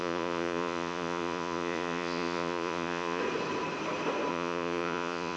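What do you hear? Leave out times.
New York City subway train pulling out of a station, its wheels running on the rails with a steady whine over the running noise.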